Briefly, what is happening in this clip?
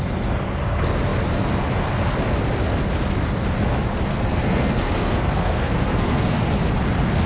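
2019 Suzuki GSX250R's parallel-twin engine running steadily, with heavy wind noise over the microphone.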